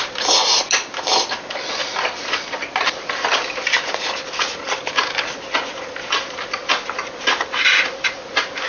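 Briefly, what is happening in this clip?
Close-miked eating of thick ramen noodles and bean sprouts: soft chewing and wet mouth clicks in quick, irregular ticks.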